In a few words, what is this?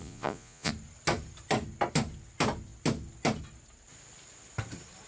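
hammer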